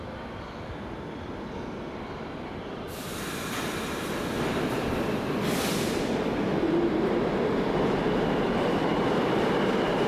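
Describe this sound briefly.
R160B subway train arriving in an underground station.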